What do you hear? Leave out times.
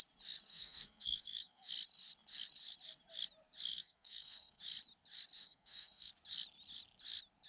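Nestling birds begging at the nest, among them a parasitic cuckoo chick.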